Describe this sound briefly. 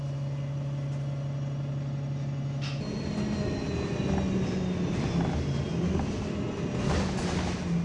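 Bus interior sound.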